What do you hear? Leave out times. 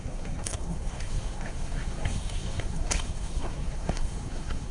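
Close-up chewing of a mouthful of fried fish sandwich, with many small mouth clicks and crunches.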